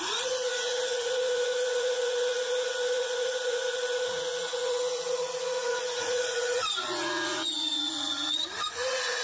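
Makita trim router on a benchtop CNC spinning up to a steady high whine. About six and a half seconds in, the pitch drops and rougher cutting noise comes in as the large roughing bit cuts into the wood and the motor slows under load. The whine climbs back up near the end.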